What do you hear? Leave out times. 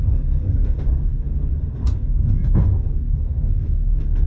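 Passenger train running: a steady low rumble with scattered sharp clacks.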